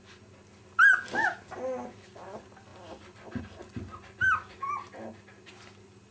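A dog yelping: two quick groups of short, high-pitched yelps, the first about half a second in and the second about four seconds in, with a couple of low bumps between them.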